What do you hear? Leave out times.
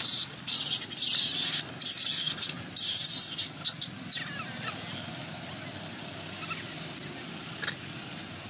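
Infant long-tailed macaque screaming.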